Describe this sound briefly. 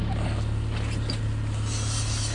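Boat's outboard motor running steadily at trolling speed, a constant low hum, with a few short knocks and squeaks from fishing gear being handled on the aluminium boat.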